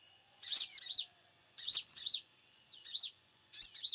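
Bird-lure track of mixed sunbird calls, sogon (crimson sunbird) with kolibri kelapa (brown-throated sunbird) in 'kejepit' distress calls: sharp, high chirps in quick clusters of several notes each, about once a second.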